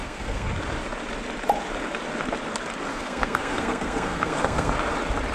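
Mountain bike tyres crunching and crackling over a loose dirt-and-gravel trail while climbing, with scattered small clicks and a fluctuating wind rumble on the microphone.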